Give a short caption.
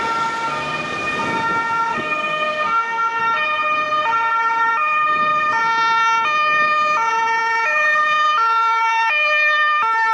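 German two-tone emergency sirens (Martinshorn), alternating a high and a low note. The first, from a police patrol car, grows louder.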